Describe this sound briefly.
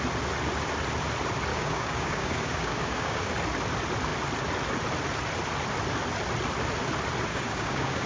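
Small waterfall splashing steadily over stone ledges into a pool: an even, unbroken rush of falling water.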